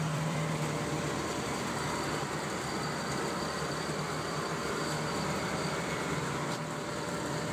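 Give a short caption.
Aebi TT95 slope mower running steadily under load while cutting tall dry reeds and grass: a constant engine and cutter drone with a thin high whine that comes and goes.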